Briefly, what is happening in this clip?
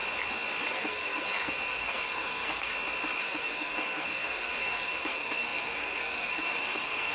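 A person chewing and biting fried chicken close to the microphone. It is quiet for most of the time, with a faint steady high whine underneath.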